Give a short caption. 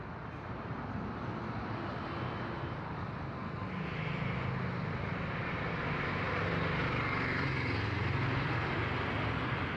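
Street ambience with motor traffic.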